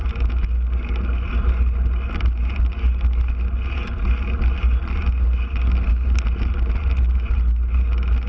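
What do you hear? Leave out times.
A mountain bike rolling over a packed-dirt trail, heard through a handlebar-mounted camera: a steady, heavy low rumble with tyre and frame noise and scattered small clicks and rattles.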